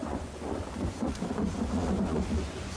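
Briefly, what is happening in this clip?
Thunderstorm ambience: thunder rumbling over steady rain.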